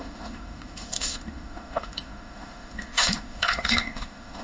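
Drinking from a metal water bottle: faint swallowing, then a few sharp clicks and knocks from the bottle being handled about three seconds in, the loudest near four seconds.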